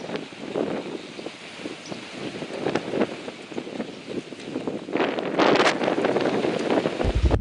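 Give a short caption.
Gusty breeze buffeting the microphone, rising and falling.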